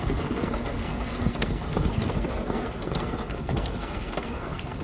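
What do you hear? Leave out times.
Mountain bike rolling down a dirt and rock trail: steady tyre and wind rumble on the microphone, with scattered sharp clicks and rattles from the bike.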